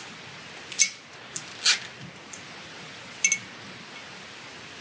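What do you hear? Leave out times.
Nylon cable tie being threaded around silicone tubing and pulled through its locking head by gloved hands.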